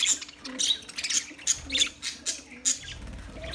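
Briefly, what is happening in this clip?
A flock of budgerigars chattering.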